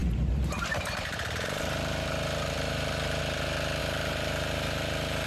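Single-cylinder 170F diesel engine of a pressure washer being pull-started: it catches about a second in, rises, and settles into a steady, even running rhythm. The sound cuts off suddenly near the end.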